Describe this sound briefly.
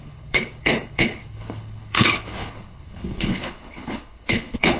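Hand hammer striking a hot steel bar over the anvil horn to bend a chest-handle bale: a series of irregularly spaced, short metallic blows, with a faint low hum beneath.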